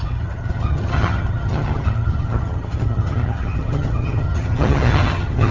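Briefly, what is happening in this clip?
MAN Lion's City Hybrid city bus running, heard from beside its front door: a steady low rumble with a faint whine that drifts slightly in pitch, and frequent rattles and knocks.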